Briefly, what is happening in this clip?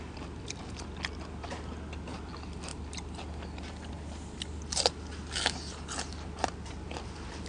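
Close-miked mukbang eating: a person biting and chewing crunchy food.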